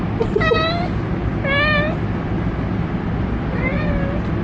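Five-month-old kitten meowing in a string of short meows, the later ones fainter.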